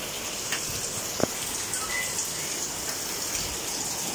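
Steady rainfall, an even high hiss, with a few sharp ticks, the loudest about one and a half seconds in.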